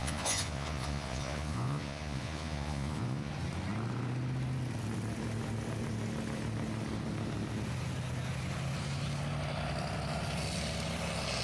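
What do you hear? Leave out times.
1977 Chevrolet pickup's gasoline engine running hard at high revs, pulling a weight-transfer sled down the track.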